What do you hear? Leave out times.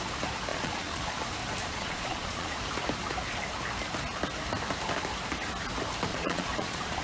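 Heavy rain falling steadily on a courtyard, with scattered sharper splashes of single drops.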